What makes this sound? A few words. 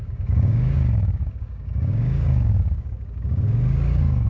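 motorcycle engine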